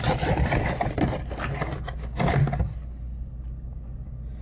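Trading card packs and their empty cardboard box being handled and set down on a table: a run of rustles, taps and small clicks, with one louder knock about two and a half seconds in.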